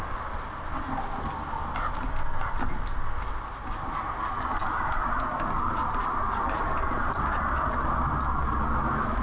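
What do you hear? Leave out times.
Pen stylus scratching in strokes across a Wacom Intuos graphics tablet, with scattered sharp clicks from keyboard shortcut presses.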